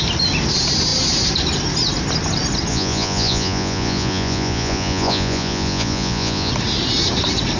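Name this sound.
insects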